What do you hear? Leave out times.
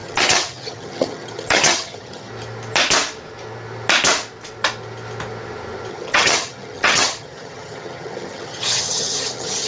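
Pneumatic nail gun firing fasteners into wooden bat-house partitions.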